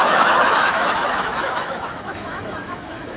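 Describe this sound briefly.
Studio audience laughing in two waves.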